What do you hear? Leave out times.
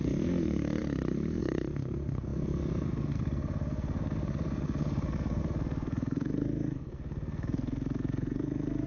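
Snowbike (dirt bike on a snow track kit) engine running under throttle, its note rising and falling as the rider works the throttle.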